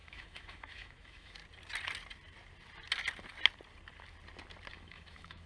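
Spinning reel and rod worked during the fight with a hooked catfish: scattered clicks and scrapes, the sharpest click a little past three seconds in.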